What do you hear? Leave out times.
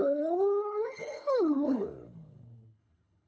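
A Great Dane howling.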